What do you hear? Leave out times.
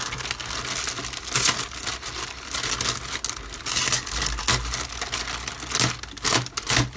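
Clear plastic packaging bags crinkling and rustling as hands unwrap lamp parts.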